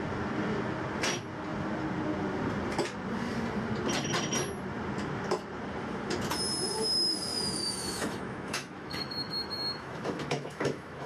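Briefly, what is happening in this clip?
Berlin U-Bahn GI/1E train running slowly into a platform and braking. A motor whine falls in pitch as it slows, and sharp clicks come from the wheels over rail joints throughout.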